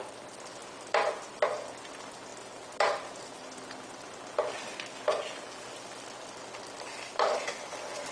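Metal spoon scooping sauce in a pan, clinking sharply against it about seven times at irregular moments, as liquid is spooned over simmering eggplant. A faint steady sizzle of the simmering sauce runs underneath.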